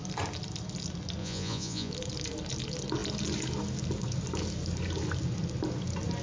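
Sliced onions sizzling in hot cooking oil in a pressure cooker: a steady hiss with scattered small crackles, and a wooden spoon stirring them.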